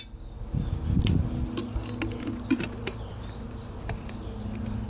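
A flying insect buzzing, a steady drone that fades and returns, with a few light clicks and a dull knock as a plastic water bottle and a small metal pot are handled.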